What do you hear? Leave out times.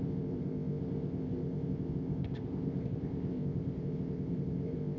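Steady cabin noise inside an Airbus A320-232 airliner in descent: an even rush of airflow and its two IAE V2500 engines, with a steady hum under it and a few faint clicks.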